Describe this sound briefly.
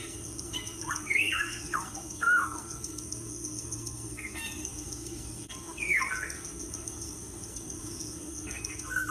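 Birds calling.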